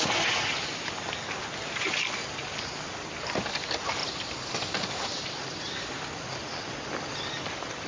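Footsteps and rustling in dry grass and undergrowth: a few scattered crackles, the loudest one about half a second in.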